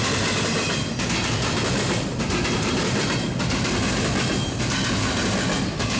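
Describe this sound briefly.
Double-stack intermodal well cars rolling past at speed: a loud steady rumble and rattle of steel wheels on rail.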